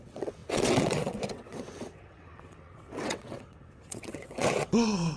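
Small hard toy cars being handled: a few sharp knocks and short scrapes at uneven intervals. Near the end a voice draws out a long falling "wow".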